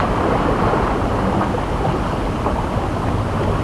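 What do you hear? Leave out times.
Steady low rushing of wind and sea water washing against shoreline rocks.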